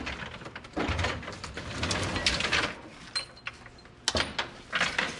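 A fire engine's RIT pack being handled in its compartment: a stretch of scraping and rustling, then several sharp knocks and clicks.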